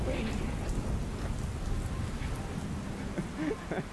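Heavy rain pouring down, a steady hiss with a strong low rumble beneath it.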